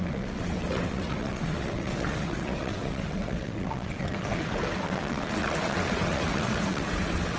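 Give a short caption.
Boat's outboard motor idling steadily, a low even hum.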